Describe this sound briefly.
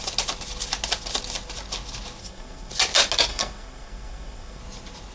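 Tarot cards being shuffled by hand: runs of quick papery clicks and flicks.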